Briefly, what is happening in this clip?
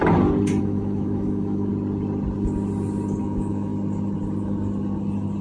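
Candy C04 1272 D1 washing machine running with a steady, even hum.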